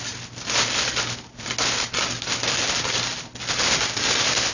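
Clear plastic garment bag crinkling and rustling in uneven bursts as hands handle it and open it.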